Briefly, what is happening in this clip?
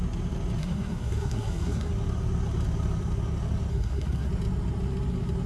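Ford F1000's turbodiesel engine pulling hard through the gears from inside the cab, its turbo whistle rising with the revs.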